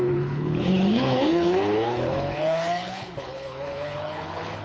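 Lamborghini Aventador's V12 engine accelerating hard: its note climbs steeply for about two seconds, drops sharply at an upshift about three seconds in, then pulls on at a lower pitch and more quietly as the car moves away.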